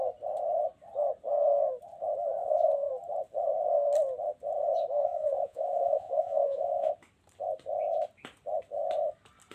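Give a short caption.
Spotted doves cooing in a long run of repeated coo phrases.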